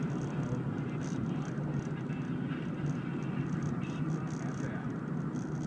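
Steady car interior noise while driving at low speed: engine hum and tyre rumble on the road, with a faint high hiss coming and going.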